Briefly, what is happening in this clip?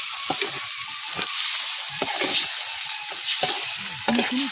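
Pressure-cooked chicken sizzling in hot masala in a large metal pot, a steady hiss.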